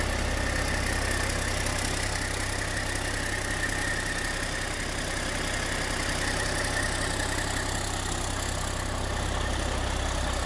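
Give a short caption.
Caterpillar C12 inline-six diesel engine idling steadily.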